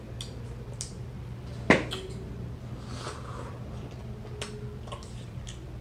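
Chopsticks clicking against a Cup Noodles cup during eating: a few sharp light clicks, the loudest a little over one and a half seconds in, with a brief slurp of noodles about halfway through.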